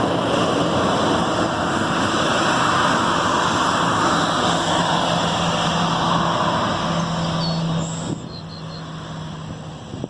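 Boeing 737-800's CFM56-7B turbofan jet engines running at taxi power as the airliner taxis away: a steady rush with a low hum, falling off sharply about eight seconds in.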